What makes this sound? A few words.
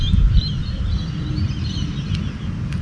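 birds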